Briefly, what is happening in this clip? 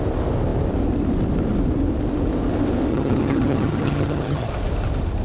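Wind rumbling against the camera microphone of a skier moving downhill. Through it, skis hiss and scrape over groomed snow, swelling and fading with the turns.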